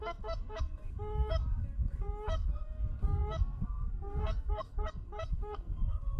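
Geese honking: short two-note honks, a quick run of them at the start, then single honks spaced about a second apart and another run near the end. A steady low rumble sits underneath.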